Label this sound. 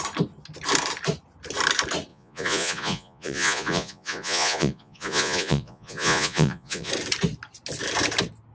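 ratchet wrench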